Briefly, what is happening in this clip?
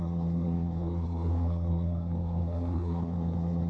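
Cabin drone of a Bombardier Dash 8 Q400's Pratt & Whitney PW150A turboprops and propellers in descent, heard from a seat beside the propeller. A steady low hum runs throughout.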